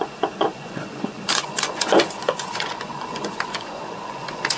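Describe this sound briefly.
Hobby knife blade cutting and scraping into a small pink block, with fingers handling the piece: scattered small clicks and scratches.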